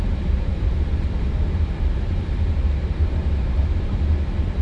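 Steady low rumble inside an Airbus A320 cockpit as the airliner taxis, with an even hiss over it.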